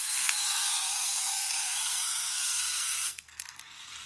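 Hot Wheels Track Builder Lift & Launch toy set in action: a click, then a loud, steady, hissing whir for a little over three seconds that stops suddenly.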